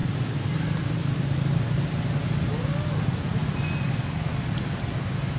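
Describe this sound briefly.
A steady low engine hum runs throughout.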